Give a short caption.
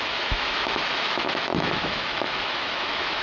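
Aerial firework shells bursting.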